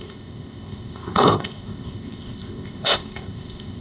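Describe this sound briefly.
Kitten and cat eating fish bones off a plate, with faint chewing.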